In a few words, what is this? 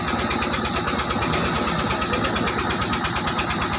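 boat engine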